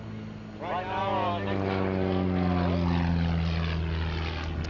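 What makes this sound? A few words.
propeller airplane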